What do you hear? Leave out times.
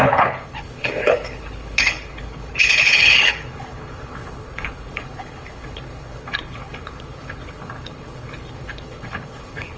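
Glass jars of nuts and other containers handled on a kitchen counter: scattered clinks, knocks and rattles, with nuts tipped out onto a wooden cutting board.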